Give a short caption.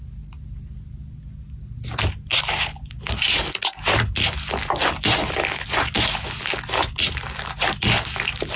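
Hands kneading and squeezing a large lump of glittery slime with many things mixed in, making a dense run of small crackles and pops.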